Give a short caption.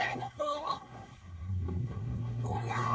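Tuk tuk's small engine running under way, heard from inside the passenger cab.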